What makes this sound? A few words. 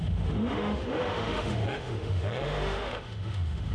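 race car engine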